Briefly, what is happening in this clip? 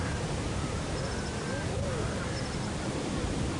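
Common eider drakes cooing: a few soft, faint calls that rise and fall in pitch.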